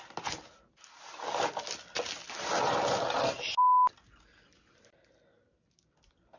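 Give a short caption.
A few scrapes and taps on a cardboard box.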